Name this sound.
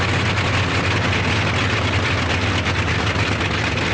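radial engine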